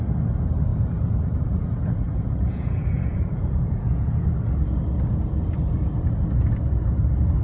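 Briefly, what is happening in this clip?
Steady low road and engine rumble heard inside a moving car's cabin.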